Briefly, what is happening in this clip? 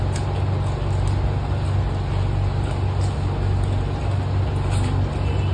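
A steady low hum with faint, scattered little clicks and smacks of people eating with their hands.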